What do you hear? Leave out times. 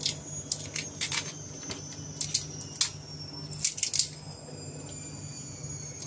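Raw shrimp being peeled by hand: shells and heads cracking and squelching in irregular small clicks, over a low steady hum.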